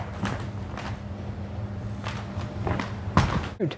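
Footsteps and light thuds of a person moving and stepping on a wooden floor, a handful of separate knocks with the loudest near the end, over a steady low hum.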